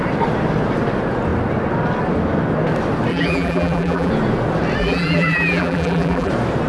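Steady outdoor night ambience, a low hum under an even hiss, with one short high-pitched cry rising and falling about five and a half seconds in.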